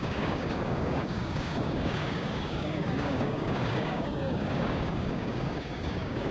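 Steady wind rush on a helmet-mounted camera's microphone while riding a motorcycle at road speed, with the bike's engine and tyre noise underneath.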